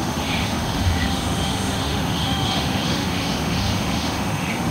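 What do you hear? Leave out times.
Several songbirds singing and calling together.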